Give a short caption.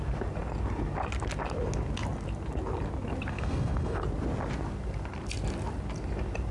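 A person chewing food.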